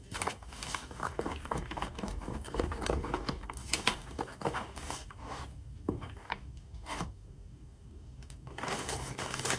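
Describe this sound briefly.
Plastic piping bag crinkling and rustling in irregular bursts as it is squeezed and worked by hand to push the paste down toward the tip.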